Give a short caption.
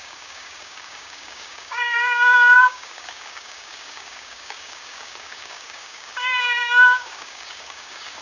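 Tom cat meowing over and over.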